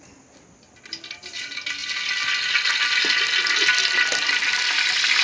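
Cooking oil poured into a hot aluminium pot over a wood fire, starting to sizzle about a second in and building quickly to a steady loud hiss with fine crackling.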